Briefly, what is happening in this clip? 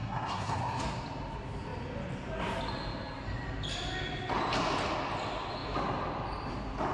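Racquetball rally.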